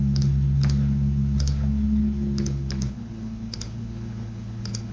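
Irregular sharp clicks, roughly one to two a second, over a low steady hum of several held tones. The hum drops in level about three seconds in.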